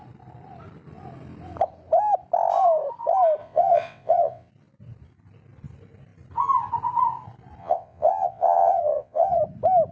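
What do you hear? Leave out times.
Spotted dove cooing in two phrases. Each phrase opens with a rolling coo and runs into a string of short coos that each rise and fall in pitch.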